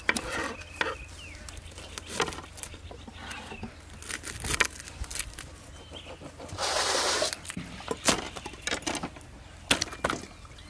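Small kitchen knife clicking and tapping while small red onions are peeled by hand over a wooden cutting board, with the dry papery skins crackling. A louder rustle of under a second comes about seven seconds in.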